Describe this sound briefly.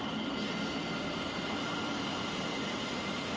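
PESA Gama SU160 diesel locomotive and its passenger coaches rolling past close by: a steady, loud rumble of engine and wheels, with a faint high whine above it.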